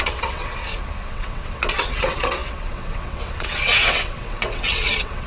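Metal spoon scraping against the inside of a stainless-steel pot while stirring liquid, a series of short rasping strokes about once a second.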